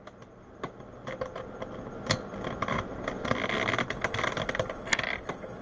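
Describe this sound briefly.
Loose plastic Rubik's Cube pieces being handled and fitted into a partly reassembled cube: hard plastic rattling and scraping, with several sharp clicks as pieces are pushed into place.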